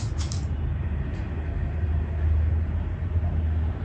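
A steady low rumble of background noise, with a faint even hiss above it and a few soft clicks near the start.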